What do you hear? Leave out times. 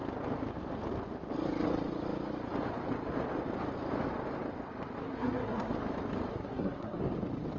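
Honda CRF450X dirt bike's single-cylinder four-stroke engine running under way on a rough dirt trail, its pitch rising and falling as the throttle is worked.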